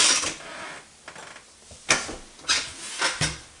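Ceramic plant pot being handled and set against a wooden tabletop: a brief scraping rustle at the start, then a few light knocks, the last with a dull thud near the end.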